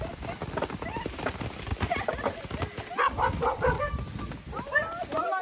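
Indistinct voices over rustling and light knocks as the branches of a plum tree are shaken and plums drop onto a plastic tarp held beneath it.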